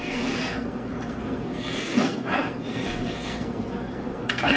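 Two people eating extra-spicy instant ramen: a few noisy breaths and noodle slurps about a second apart, with light fork clinks on ceramic bowls, and a brief vocal sound near the end. The heavy breathing comes from the chilli burn.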